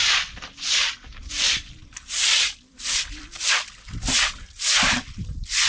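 Short straw broom sweeping water across wet ground in brisk repeated swishes, about two strokes a second.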